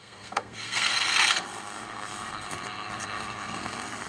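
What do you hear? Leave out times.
Home-built three-transistor AM radio from a Philips EE2003 kit hissing and buzzing steadily through its small speaker.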